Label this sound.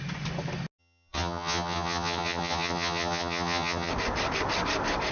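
hand sawing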